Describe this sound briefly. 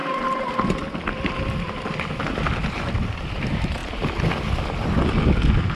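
Mountain bike riding a rough dirt forest trail: tyre rumble and rattle from the bike, with wind buffeting the handlebar-mounted microphone.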